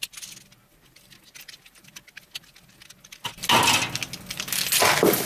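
A copper filter drier being cut open with a tubing cutter: after a few near-silent seconds, a sudden metallic clinking and rattling that goes on in spurts.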